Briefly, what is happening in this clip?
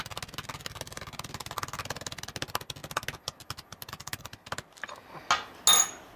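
Metal meat mallet rapidly tapping chicken breast through a plastic bag on a wooden cutting board, flattening the fillets.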